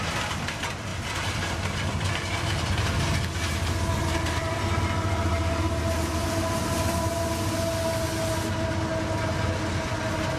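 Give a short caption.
A diesel-powered track maintenance machine with a rotating side broom passes close, engine running and broom sweeping.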